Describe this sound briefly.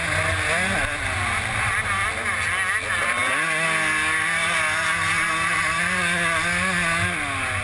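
Suzuki RM250 single-cylinder two-stroke motocross engine at race pace, revving up and falling back over and over as the rider works the throttle and shifts.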